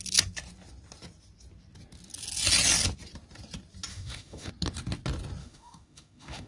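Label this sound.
Velcro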